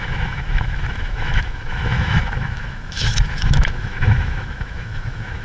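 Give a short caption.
Wind rushing hard over the microphone and the wingsuit's fabric in freefall flight, a loud, low, gusting rush with sharp flapping spikes.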